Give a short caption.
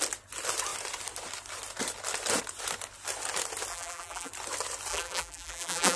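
Blue plastic shipping pouch crinkling and crackling as it is handled and pulled open by hand.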